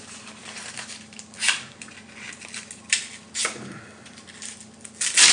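A survival-kit knife blade slicing through a sheet of paper: a few short cutting strokes, the last and loudest near the end.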